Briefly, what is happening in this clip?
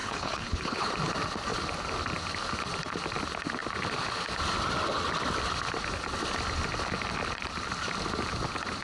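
Rain and sea spray pattering steadily: a dense crackle of drops landing close by.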